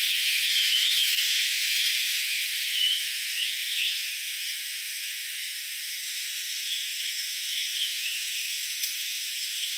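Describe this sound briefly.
Forest ambience.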